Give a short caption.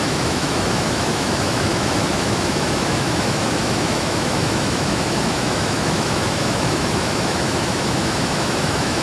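Small waterfall rushing heavily into a pool: a steady, unbroken wash of falling water.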